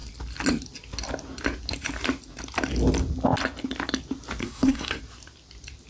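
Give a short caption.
Close-miked mouth sounds of a person chewing a mouthful of lasagna: irregular short clicks and smacks.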